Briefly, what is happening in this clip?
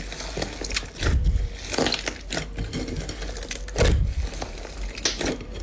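Fingers pressing into a crunchy green slime with a crusted top make a dense, continuous crackle.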